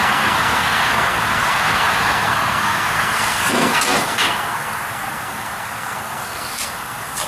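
Knocks and clicks from a battery charger being handled and set, the loudest a pair about four seconds in and a few lighter clicks near the end, over a steady rushing noise that fades away during the first few seconds.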